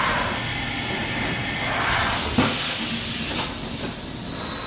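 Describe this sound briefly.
Milltronics VMD30-F CNC vertical machining center running: a constant hiss.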